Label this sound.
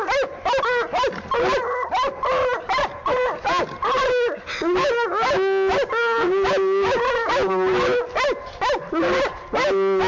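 dog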